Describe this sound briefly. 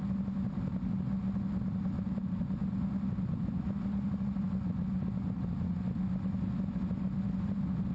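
Blade 350 QX quadcopter's four brushless motors and propellers in flight, a loud steady hum heard close up from the onboard camera, its pitch wavering slightly as the throttle changes, over a rumble of wind on the microphone.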